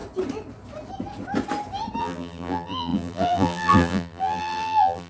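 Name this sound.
child voice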